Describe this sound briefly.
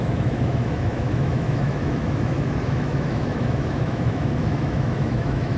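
Steady low hum of air conditioning and wall-mounted fans.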